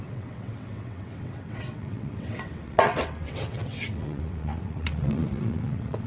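Metal pot lid and a metal ladle clinking and clanking against a large metal cooking pot, with one loud clank about two and a half seconds in and a few lighter clinks around it, over a low steady rumble.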